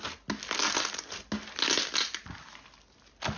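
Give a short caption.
Bead-filled clear slime being stretched, squeezed and kneaded by hand, giving loud, irregular bunches of crunchy crackling and popping.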